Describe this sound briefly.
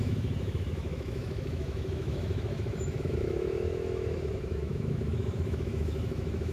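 Congested city road traffic: motorcycle and car engines running close by in slow-moving traffic, a steady low rumble.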